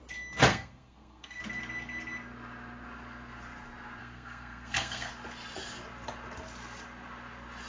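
Microwave oven door shut with a knock, a few keypad beeps, then the microwave starting up and running with a steady hum. A short clatter of kitchenware comes about four and a half seconds in.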